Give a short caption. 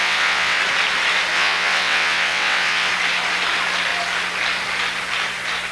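Audience applauding.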